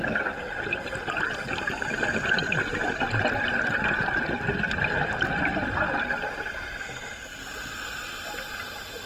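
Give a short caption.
Scuba diver breathing through a regulator underwater: three long bursts of exhaled bubbles gurgling past the microphone, with quieter pauses between them.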